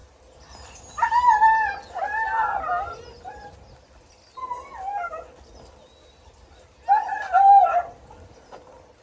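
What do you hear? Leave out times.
A young dog barking and yelping, high-pitched and often falling in pitch, in about five short bouts with quiet gaps between them, excited while biting and tugging a rag in rag work.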